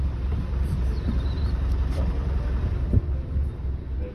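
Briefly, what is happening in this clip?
City bus engine idling with a steady low rumble, heard from inside the bus at the door.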